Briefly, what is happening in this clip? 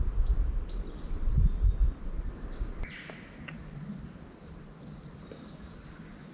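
A small songbird singing high, rapid trilled phrases, repeated in bouts with short pauses between them.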